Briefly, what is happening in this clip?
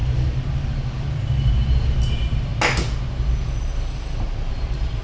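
Steady low mechanical hum.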